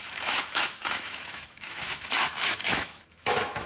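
Parchment paper crinkling and rustling as it is unrolled and pressed flat by hand, in irregular crackles. The crackling dips briefly about three seconds in, then there is a sudden louder sound.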